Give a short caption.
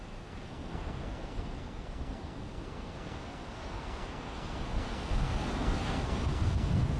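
Rough sea waves breaking and washing over shoreline rocks.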